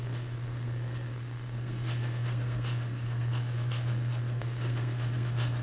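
Steady low electrical-type hum, with faint soft scratchy ticks about four a second starting about one and a half seconds in.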